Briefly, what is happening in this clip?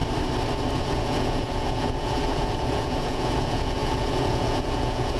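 Combine harvester running steadily while harvesting standing corn: a constant low machine rumble with a steady whine on top.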